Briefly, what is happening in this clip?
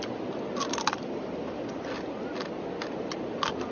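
Grilled crab shells being cracked and picked apart by hand, heard as scattered sharp clicks and small cracks over a steady rushing background noise.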